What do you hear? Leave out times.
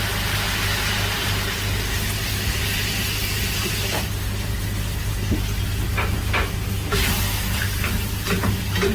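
Vegetables stir-frying in a hot non-stick frying pan on a gas stove, wooden spatulas clicking and scraping against the pan.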